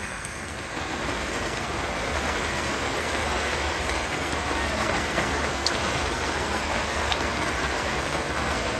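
Steady rain falling on a sailboat's tarp canopy, cockpit and the surrounding water, growing a little louder about half a second in.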